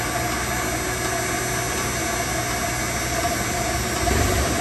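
Sunnen honing machine running: a steady motor hum with a faint whine. It grows somewhat louder about four seconds in.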